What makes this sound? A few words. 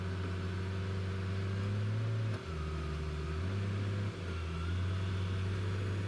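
heavy machinery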